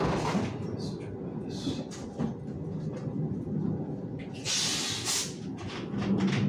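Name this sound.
water tap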